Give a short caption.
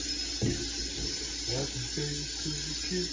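A man's voice humming a slow tune in low held notes. Three sharp knocks break in.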